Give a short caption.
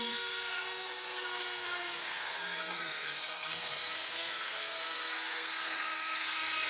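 Handheld electric power tool running continuously on stone in a sculpture workshop: a steady high whine over a hissing grind, its pitch wavering slightly as the tool is worked.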